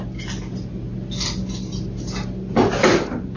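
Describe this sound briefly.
A small cardboard box being handled and its flaps folded, with small parts clattering: a few scattered knocks and rustles.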